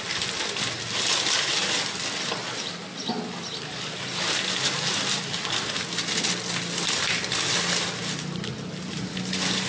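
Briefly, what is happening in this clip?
Coconut palm fronds rustling and crackling irregularly as a person and a small dog shift and scramble across a pile of them.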